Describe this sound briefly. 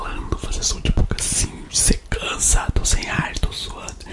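Close-miked ASMR mouth sounds: a string of wet tongue clicks and lip smacks mixed with breathy whispering.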